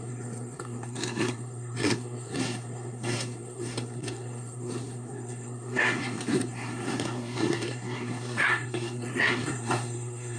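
Irregular crisp crunches, a few louder ones in the second half, from crispy chicharon pork rinds being bitten and chewed, over a steady low hum.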